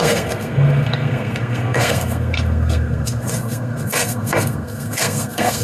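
Kitchen knife striking a wooden cutting board in about six scattered strokes while cutting onion and perilla leaves, with quiet handling of the vegetables between the strokes.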